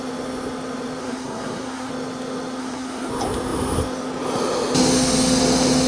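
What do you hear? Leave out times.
TIG welding arc on a chrome-plated mild-steel exhaust tailpipe: a steady electrical hum and hiss.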